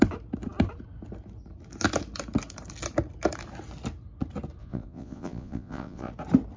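Cardboard box being opened by hand: taps and scrapes of cardboard, with a longer stretch of tearing and crinkling about two seconds in.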